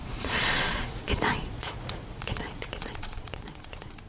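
Fingertips and nails tapping lightly on a tablet's glass touchscreen: a quick, irregular series of soft clicks, after a faint breathy whisper about half a second in.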